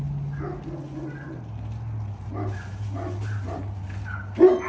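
Dog barking and yipping in a quick series of short calls, the loudest one near the end.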